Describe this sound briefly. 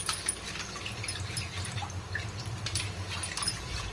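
Silicone whisk beating thin spiced curd in a stainless steel pot: wet sloshing with many light irregular clicks as the whisk knocks against the pot.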